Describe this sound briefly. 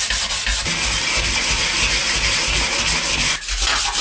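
A toy-car body being hand-sanded with 800-grit sandpaper.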